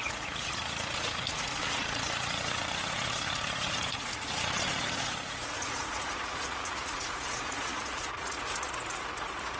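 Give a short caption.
Vehicle engine running steadily at idle.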